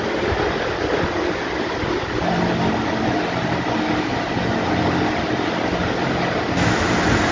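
Steady mechanical hum with hiss. About two and a half seconds in it takes on a steadier droning tone, and near the end a brighter hiss joins it.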